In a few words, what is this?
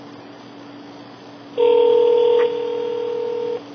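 telephone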